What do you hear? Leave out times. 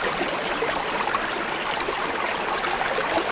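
Shallow rocky stream, water rushing and splashing over stones, heard as a steady noise.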